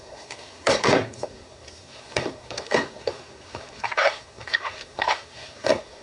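A string of short, scratchy clicks and scrapes from plastic and acrylic stamping supplies being handled on a desk. A clear acrylic stamp block is picked up and moved. The loudest knock comes about half a second in.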